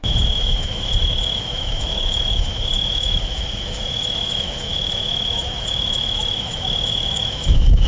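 A continuous deep rumble from Mount Etna's erupting lava fountain, stepping up louder near the end. Over it, crickets chirp in a steady pulsing trill. Both start abruptly under half a second in.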